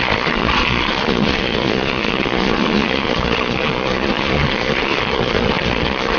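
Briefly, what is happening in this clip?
Mountain bike riding downhill over a rough trail: steady tyre rumble with frequent small knocks and rattles from the bike, and wind on the microphone.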